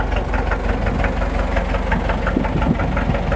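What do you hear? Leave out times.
IFA W50 truck's diesel engine idling steadily.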